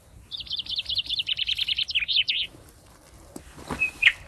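A songbird sings one fast trilled phrase of about two seconds, ending in a few falling notes. Near the end come several short, sharp clicks and rustles close by.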